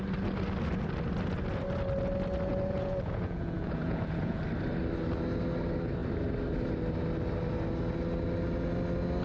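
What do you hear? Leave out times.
A 2014 Kawasaki ZX-10R's inline-four engine running at speed on track, heard from a tail-mounted camera with heavy wind rush on the microphone.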